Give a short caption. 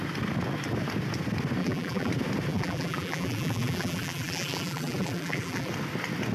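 Wind buffeting the microphone, a dense low rumble over the noise of a moving vehicle.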